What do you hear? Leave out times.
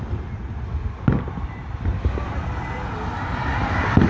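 Aerial firework shells bursting with sharp booms, three in all.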